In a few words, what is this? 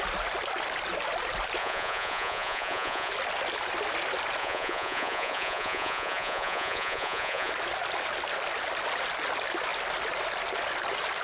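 stream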